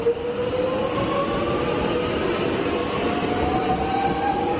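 Electric suburban train (X'Trapolis 100 EMU) accelerating, its traction motors whining with several tones rising steadily in pitch as it gathers speed, over a continuous rumble from the wheels on the rails.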